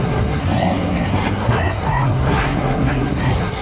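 Chatter of a busy crowd of people milling in an open square, many voices at once, with a low steady drone under it that shifts pitch now and then.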